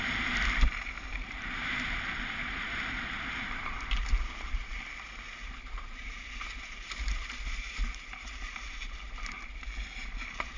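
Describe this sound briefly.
Mountain bike descending a snowy, rutted trail at speed: wind rumbling on the camera's microphone over a steady hiss of knobby tyres on frozen snow and dirt, with sharp knocks and rattles as the bike hits bumps, several of them loud.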